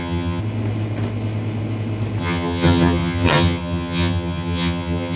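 A few scattered knocks and bumps of things being handled, the loudest about three seconds in, over a steady low hum.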